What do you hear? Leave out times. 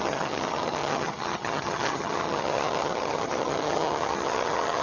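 Motorcycle engine running under way, heard from a mirror-mounted camera, with wind noise rushing over the microphone.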